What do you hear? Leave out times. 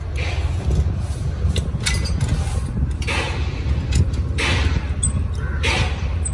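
Steel tie wire being twisted tight with pliers around rebar stirrups.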